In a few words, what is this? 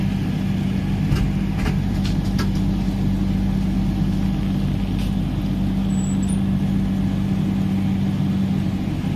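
train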